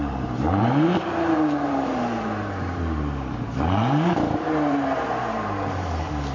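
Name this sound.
car exhaust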